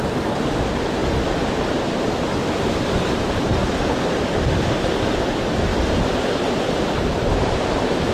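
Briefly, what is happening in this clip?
Steady rush of a rocky mountain stream flowing over stones, with wind buffeting the microphone in low rumbles.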